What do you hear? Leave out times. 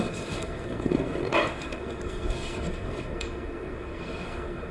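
Handling of a small metal tin pen box: light rustling and clicks.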